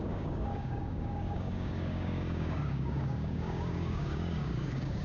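Stark Varg electric motocross bike ridden hard on a dirt track, heard from the bike: the electric motor's whine rises and falls with the throttle, with a rising whine about four seconds in, over heavy wind rush on the microphone.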